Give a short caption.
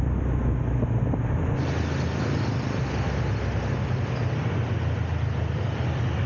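City street traffic heard while riding through it, with a heavy wind rumble on the microphone.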